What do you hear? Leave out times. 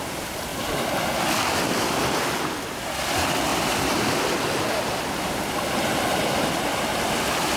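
Small waves washing up over sand at the water's edge and drawing back.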